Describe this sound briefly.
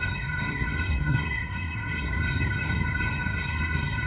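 Railroad grade-crossing warning bells ringing in a fast, steady rhythm.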